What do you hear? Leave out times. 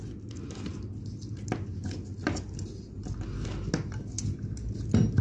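Handling noises: plastic packaging crinkling and scattered small clicks as a small inverter and its battery leads with metal alligator clips are picked up and moved.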